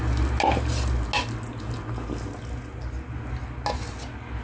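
Wooden spoon scraping blended okra out of a bowl into a pot of soup, giving two sharp knocks about a second in and a fainter one near the end, over a low steady hum.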